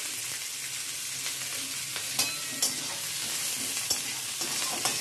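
Chopped onion, ginger and garlic sizzling steadily in hot oil in a steel kadai. A steel spatula stirs them, scraping and clicking against the pan a few times in the second half.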